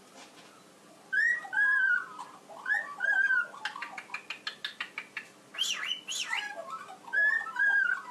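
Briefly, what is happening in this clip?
Australian magpie and cockatiel singing together: a short whistled phrase with pitch glides, repeated over and over, mixed with quick runs of rapid clicking notes.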